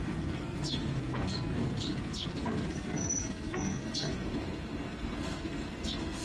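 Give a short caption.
Class 08 diesel shunter's engine running steadily as the locomotive moves slowly along the track.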